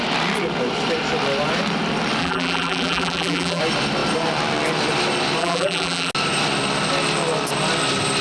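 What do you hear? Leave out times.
Formation flypast of Gazelle helicopters and piston-engined propeller light aircraft: a steady drone of engines and rotor blades, with a high turbine whine that slowly falls in pitch.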